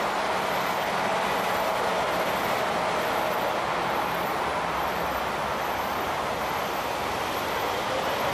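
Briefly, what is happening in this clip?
Steady outdoor background noise: an even hiss with a faint hum and no distinct events, typical of distant traffic.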